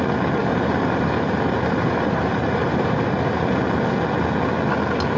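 Steady low roar of a lit Bunsen burner flame, with a few light clicks near the end.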